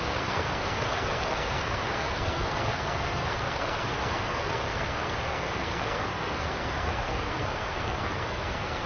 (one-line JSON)
{"title": "Alp Grüm, Poschiavo, Schweiz - Bergbachgeplauder Aqua da Palü", "date": "2016-08-03 15:14:00", "description": "Wassergurgeln -gemurmel -plätschern. Wasser im Bergbach - eifach verspielte Natur", "latitude": "46.37", "longitude": "10.02", "altitude": "1946", "timezone": "Europe/Zurich"}